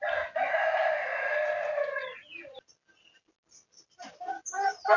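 A rooster crowing: one long call of about two and a half seconds, heard faintly. A few short faint clicks and knocks follow near the end.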